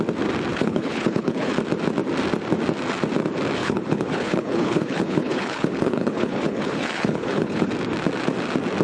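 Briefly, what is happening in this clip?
Fireworks display: a dense, continuous barrage of bangs and crackling.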